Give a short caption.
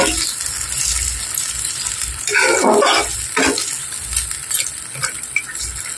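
A spatula stirring chicken curry in a nonstick kadai.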